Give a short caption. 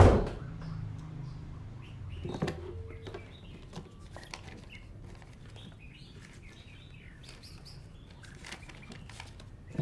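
Birds chirping and twittering in many short repeated calls.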